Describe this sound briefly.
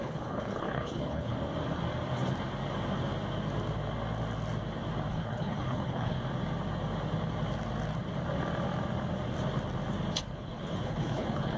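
Interior noise of a Scania CN270UB OmniCity city bus under way: the diesel engine's steady drone mixed with road and body noise.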